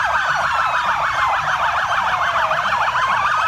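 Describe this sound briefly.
Several police sirens wailing out of step with one another from a convoy of patrol vehicles.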